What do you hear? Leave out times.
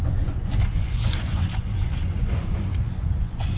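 A steady low rumble, with scattered scraping and tapping as mortar is pulled out of the joints beside a flagstone set in a mortar bed and the stone is pressed down.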